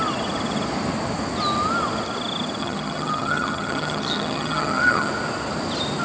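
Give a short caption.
Outdoor wildlife ambience: a steady high insect drone.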